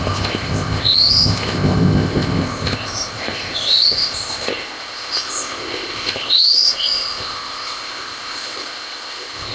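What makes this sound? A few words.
bird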